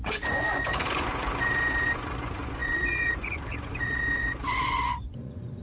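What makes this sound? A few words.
reversing beeper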